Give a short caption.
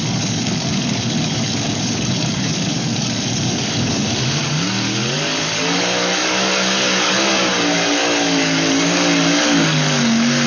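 Multi-engine modified pulling tractor, its supercharged V8s run hard as it pulls down the track.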